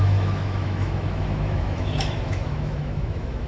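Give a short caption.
A steady low engine rumble, like a motor vehicle running nearby.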